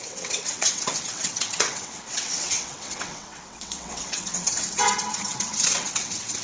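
A Samoyed puppy and a Yorkshire terrier playing on a wooden parquet floor: their claws click and skitter rapidly as they scramble about. One short yelp about four and a half seconds in.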